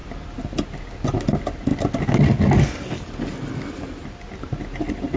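Light handling noise at a workbench: scattered small clicks and taps of metal tools and the helping-hands clamp, with two louder knocks between one and a half and two and a half seconds in.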